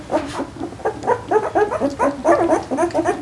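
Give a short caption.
A litter of two-week-old Vizsla puppies squeaking and whimpering, with many short, overlapping cries.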